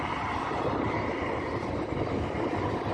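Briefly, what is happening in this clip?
Double-stack container freight train rolling past: a steady rumble of wagon wheels on the rails, with a high ringing tone running through it and scattered sharp clacks as wheels cross rail joints.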